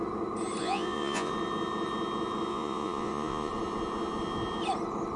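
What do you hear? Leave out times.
Radio-controlled A40G articulated dump truck's electric motor and gears whining steadily as its bed tips up to dump a load of dirt.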